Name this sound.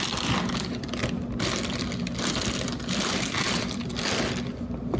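plastic wrap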